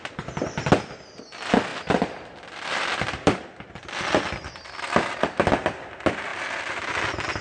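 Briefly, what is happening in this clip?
Fireworks going off.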